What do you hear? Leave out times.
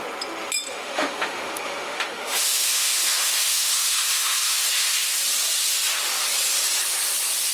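Ratchet wrench clicking in quick irregular runs as a bolt is turned.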